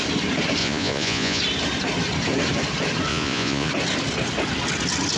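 Passenger train rolling along, heard from inside a carriage: a steady rumble with the wheels clicking over rail joints about once a second.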